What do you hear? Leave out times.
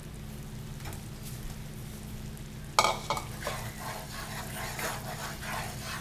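Butter-and-cream sauce with pollock roe bubbling and sizzling in a nonstick frying pan as it reduces and thickens.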